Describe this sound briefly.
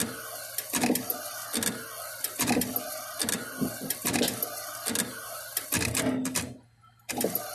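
UV flatbed inkjet printer printing onto poker chips.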